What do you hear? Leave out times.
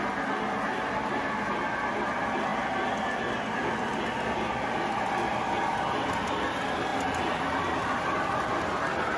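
O gauge model trains running on three-rail track.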